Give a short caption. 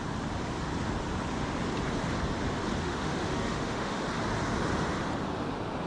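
Ocean surf breaking and washing up onto a sandy beach. The steady rush swells louder a few times as waves come in.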